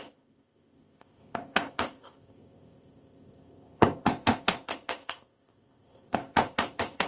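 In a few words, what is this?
carving knife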